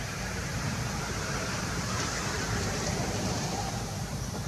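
Steady outdoor background noise: a low rumble with an even hiss over it, no distinct events.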